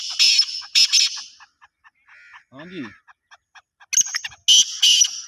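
Caged black francolins calling: two bouts of loud, harsh, high-pitched calls, one at the start and one about three and a half seconds in, with a faint rapid ticking between them.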